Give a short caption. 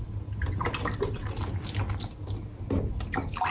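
Milk pouring from a carton into a glass.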